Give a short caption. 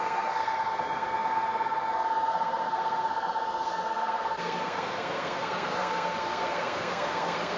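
Steady machinery rumble and hiss on a ship's vehicle deck.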